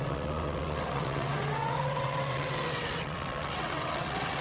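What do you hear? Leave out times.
Engine of a straw-gathering machine converted from an old rice harvester, running steadily as the machine works.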